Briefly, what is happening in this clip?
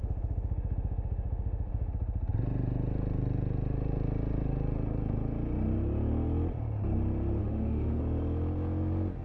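Motorcycle engine running while riding, the revs rising and falling a few times as it pulls away and shifts. By the owner's account its tappets are loose.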